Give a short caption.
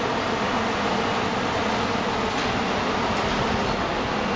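TriMet MAX light rail train in an underground station.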